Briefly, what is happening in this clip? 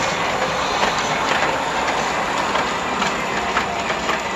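O scale brass model of a Chicago & North Western E4 Hudson steam locomotive running on metal track: a steady rumble of wheels on the rails with many small clicks.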